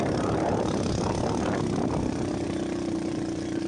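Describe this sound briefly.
Small motorcycle engine running loud and steady under load as it climbs a steep dirt track.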